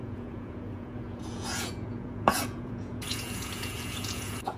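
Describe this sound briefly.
Kitchen knife chopping on a wooden cutting board.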